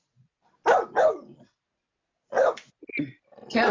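A dog barking: two short barks close together about a second in, and a weaker one a little after the middle. Laughter follows near the end.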